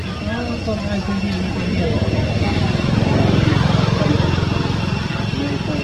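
A person speaking briefly, then the low rumble of a motor vehicle's engine building up, loudest in the middle and easing off toward the end. A faint steady high whine runs underneath.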